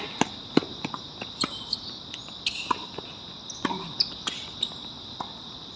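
Tennis rally: irregular sharp pops of racket strikes and ball bounces on a hard court, with footsteps, over a steady high-pitched insect buzz.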